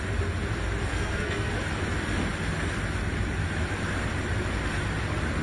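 Scania-engined river boat under way: a steady low engine drone under the rush of the churning wake and wind across the open stern deck.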